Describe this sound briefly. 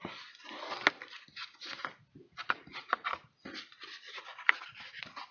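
Gemini corrugated cardboard comic mailer being folded around a bagged and boarded comic.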